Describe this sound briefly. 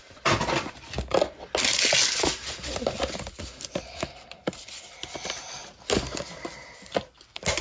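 A Topps Holiday Mega Box of baseball cards being torn open by hand.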